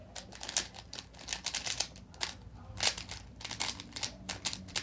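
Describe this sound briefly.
YuXin Little Magic 3x3 speedcube being turned by hand.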